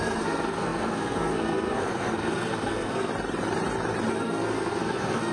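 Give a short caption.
Helicopter running steadily with its skids on the ground: turbine engine and rotor noise at an even, unchanging pitch.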